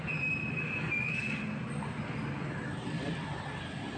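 Steady street traffic rumble with a loud high-pitched squeal lasting about a second and a half near the start, followed by a fainter steady whine.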